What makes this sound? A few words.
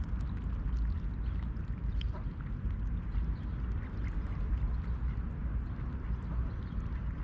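duck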